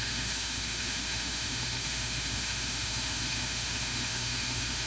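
Kitchen faucet running steadily, a stream of tap water splashing onto raw chicken pieces in a metal stockpot as the pot fills.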